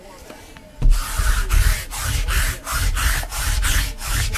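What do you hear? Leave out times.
Sticky lint roller rolled across a tabletop.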